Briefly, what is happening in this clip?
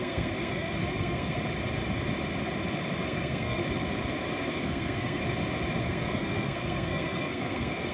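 Air conditioner running steadily: an even rushing noise of the fan and airflow, with faint steady high tones over it.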